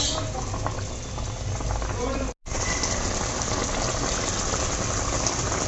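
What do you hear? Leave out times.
Tel koi, a fish curry in mustard-oil gravy, boiling in a kadai.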